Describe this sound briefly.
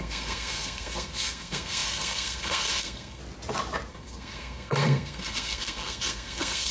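Close handling noise: a paper towel rustled in gloved hands, with two knocks.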